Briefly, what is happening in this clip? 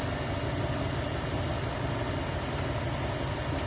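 Heavy diesel engines of mining machinery running in a steady low drone, with no distinct impacts.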